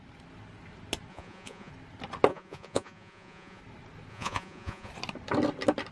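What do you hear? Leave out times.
Handling of a chrome marine alarm padlock, giving a few scattered light metallic clicks.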